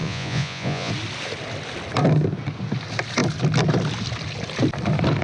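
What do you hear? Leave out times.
Wind on the microphone over surf and water splashing around a fishing kayak as it comes ashore through the shore break.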